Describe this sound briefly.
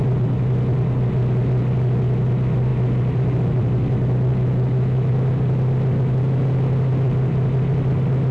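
Loud, steady rushing noise of a vehicle driving in heavy rain, picked up by a dash camera.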